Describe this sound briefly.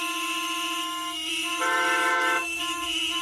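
Car horns honking in a traffic jam.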